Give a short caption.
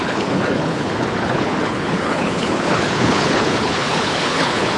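Ocean surf breaking against a rocky shoreline, a steady rush of waves, with wind buffeting the microphone.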